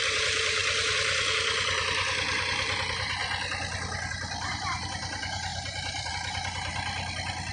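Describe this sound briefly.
Fiat Ghazi 75 hp tractor's diesel engine running steadily under load as the tractor works its mud-bogged rear wheels out of a flooded field over a log.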